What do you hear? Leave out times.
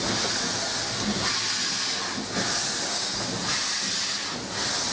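Steam hissing steadily in the cab of NZR KA class 4-8-4 steam locomotive KA 942, an oil-fired engine.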